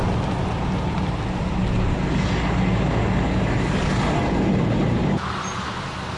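An SUV driving along a residential street: a steady rush of engine and tyre noise that drops off abruptly about five seconds in.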